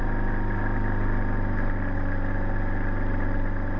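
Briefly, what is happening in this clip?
Motor and propeller of a small RC flying wing, heard from a camera mounted on the airframe, running steadily with a buzzing hum under a rush of airflow. Its pitch shifts up and down a few times.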